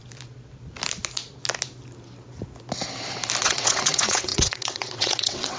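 Crinkling and rustling of toy packaging being handled: a few scattered clicks at first, then from about halfway a steady crinkling, with one loud thump near the end.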